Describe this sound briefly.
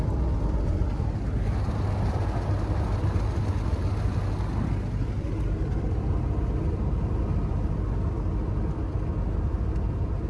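Steady road rumble and tyre noise of a car driving on a highway, heard inside the cabin.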